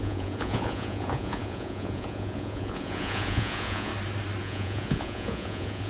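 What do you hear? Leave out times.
Pot of water at a rolling boil, bubbling steadily with a few sharp pops, over a constant low hum.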